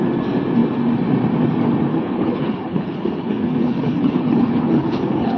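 Air-conditioned Indian Railways passenger coaches rolling past below, a steady rumble of wheels on the rails with a few faint clicks.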